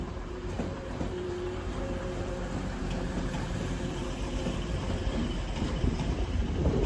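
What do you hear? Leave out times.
TransPennine Express Class 185 diesel multiple unit, two units coupled, running along the platform: the rumble of its diesel engines and wheels on the rails grows louder as the train comes alongside.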